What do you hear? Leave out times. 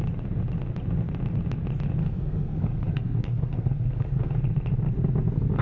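Falcon Heavy's 27 Merlin rocket engines during ascent: a deep, steady rumble with scattered crackles, slowly growing louder.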